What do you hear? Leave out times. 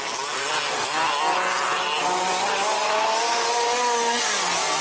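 Several 1/5-scale RC off-road cars' small two-stroke petrol engines racing around the track together. Their overlapping buzzing whines keep rising and falling as the drivers throttle up and back off.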